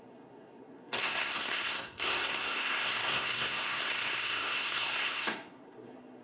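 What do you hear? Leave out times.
MIG welder welding a thin sheet-steel guard: two runs of loud arc crackle.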